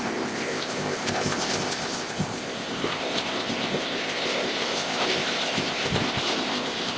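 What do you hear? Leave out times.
Small creek flowing over rocks.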